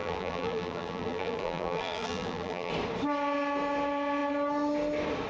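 Diesel railcar running on jointed track, a steady drone with light rail-joint clicks. About halfway through the train's horn sounds one steady note for about two seconds.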